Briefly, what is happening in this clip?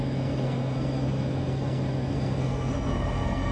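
John Deere 2032R compact tractor's three-cylinder diesel engine running steadily while driving its 60-inch front snowblower through deep snow.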